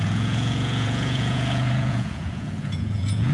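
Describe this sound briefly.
A big off-road race vehicle's engine accelerating hard.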